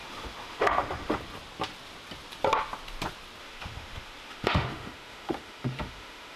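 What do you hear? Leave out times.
Pieces of split firewood knocking and clattering as they are handled and set down, in irregular single clunks and short clusters.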